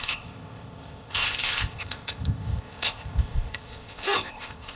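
Socket ratchet clicking as a 10 mm bolt on an exhaust tip's mounting bracket is backed out, then a few sharp knocks as the loosened metal tip is worked off the tailpipe, the loudest about four seconds in.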